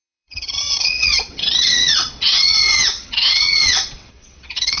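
An animal calling loudly and repeatedly, about one harsh, high-pitched call a second, starting half a second in after silence, with a short pause near the end.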